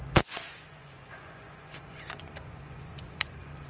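A single shot from a low-powered .22 PCP air rifle, the Reximex Throne Gen2, a short sharp pop about a third of a second in. It is followed by several light clicks and a tick as the rifle is reloaded from a pellet tin.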